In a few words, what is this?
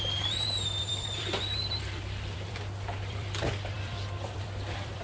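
whistle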